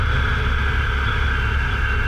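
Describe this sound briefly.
Honda CRF250L's single-cylinder four-stroke engine running steadily while riding a gravel road, with wind rumble on the microphone.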